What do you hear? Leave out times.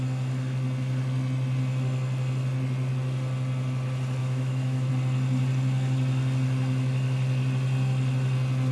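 Small dinghy outboard motor running at a steady, unchanging speed as the boat cruises across flat water.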